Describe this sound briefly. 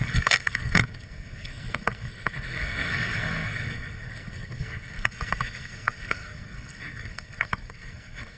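Skis swishing through deep powder snow in repeated swells, with many sharp clicks and knocks scattered throughout over a low rumble.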